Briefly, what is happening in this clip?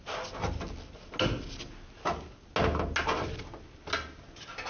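Flathead screwdriver prying open the folded edges of a sheet-metal end cap: irregular scrapes and clicks of the blade on the metal.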